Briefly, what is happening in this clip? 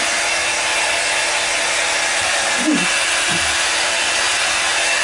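Heat gun blowing steadily over wet acrylic paint to pop air bubbles, a rushing airflow with a steady motor hum under it.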